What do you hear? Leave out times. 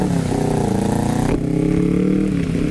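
Yamaha Aerox 155 scooter's single-cylinder engine idling.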